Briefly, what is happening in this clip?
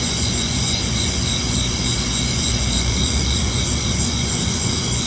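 Steady night chorus of calling insects: several high-pitched, rapidly pulsing trills layered together, with a faint low hum underneath.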